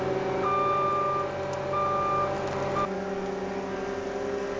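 Loader's engine running steadily while its reverse alarm beeps twice, then gives a short third blip about three seconds in.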